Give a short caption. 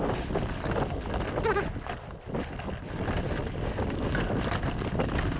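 Mountain bike rolling over a rocky trail: tyres crunching over rock and dry leaves and the bike rattling with many small knocks, over a steady low rumble of wind on the camera's microphone.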